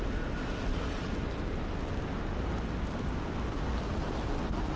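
Steady city street ambience: a low, even rush of distant traffic.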